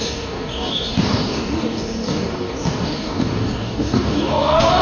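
Basketballs bouncing irregularly on a court floor as children dribble. A child's voice calls out near the end.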